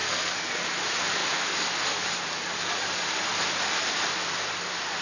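Boat under way on a lake: a loud, steady rush of water and wind, with a low engine hum underneath.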